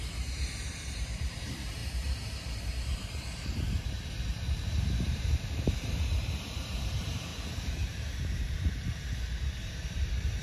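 Steady low rumble with an even hiss, the ambient drone of diesel locomotives idling in a rail yard.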